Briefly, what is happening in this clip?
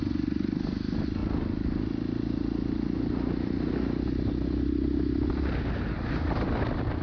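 Motorcycle riding at steady road speed: a continuous engine and wind rumble on the bike-mounted camera, with short snatches of a voice now and then.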